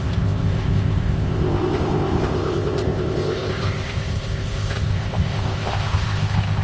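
Motor scooter ridden slowly through traffic on a wet road: wind rumbling on the action camera's microphone over the scooter's engine and tyre hiss. A steady hum rises over it for about two seconds in the middle.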